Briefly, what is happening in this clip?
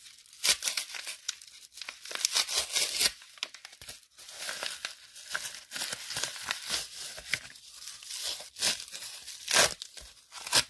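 Padded kraft bubble mailer being torn open by hand, the paper ripping in a long series of short, sharp tears.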